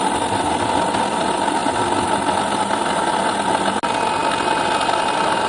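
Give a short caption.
CNC milling machine with an end mill running and cutting a shallow pocket in a metal plate: a steady machining noise with a high whine.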